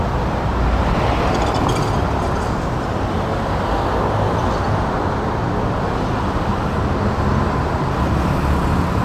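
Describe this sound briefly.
Steady city road traffic from cars and vans passing on a multi-lane road.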